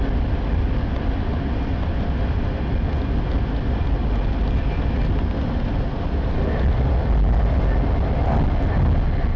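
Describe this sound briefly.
Steady running rumble of a passenger train heard inside the carriage while moving.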